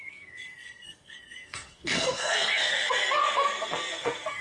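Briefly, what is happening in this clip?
A faint, thin wavering high tone.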